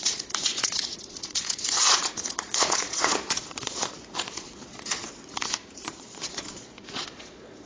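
Wrapper of a 2018 Topps Gypsy Queen baseball card pack being torn open and pulled off the cards, a dense run of crinkling and tearing that thins out after about four seconds into scattered crackles as the cards are handled.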